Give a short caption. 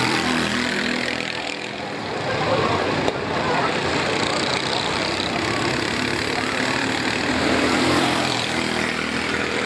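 Racing kart engines buzzing around the circuit. Their pitch rises and falls as the karts accelerate out of the corners and pass by.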